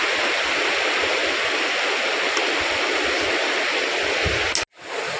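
Steady rushing of a river flowing over stones. One sharp knock about four and a half seconds in, after which the sound cuts out for a moment and comes back a little quieter.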